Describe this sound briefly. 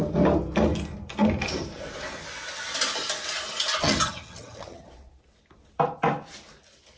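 Metal knocks, clanks and scraping as the combustion cover with its inducer blower attached is worked loose and pulled off a Weil-McLain Ultra 3 boiler's heat exchanger and handled. The sounds come as separate irregular knocks.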